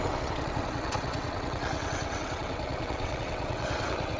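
Honda NC700X's parallel-twin engine running steadily at low revs as the motorcycle rolls slowly along a gravel road.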